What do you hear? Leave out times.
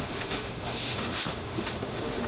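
Honda Ruckus scooter being rocked and lowered off its wooden blocks onto the floor: scattered knocks and clicks with shoe scuffs.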